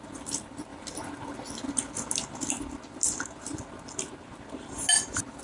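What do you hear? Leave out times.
A small kitten chewing a piece of food held in fingers: faint, irregular crunching clicks.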